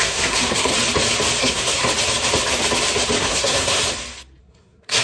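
Food processor pulsing, its blade grinding Oreo cookies into crumbs: one run of about four seconds, a brief stop, then it starts again about four and a half seconds in.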